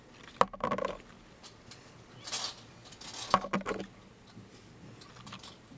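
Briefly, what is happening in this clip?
New metal spark plugs clinking and knocking together as they are picked up and handled, with scattered short clicks and a few brief rustles.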